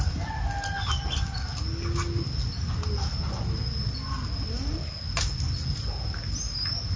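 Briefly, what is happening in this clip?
Chickens clucking and calling now and then in short, scattered calls.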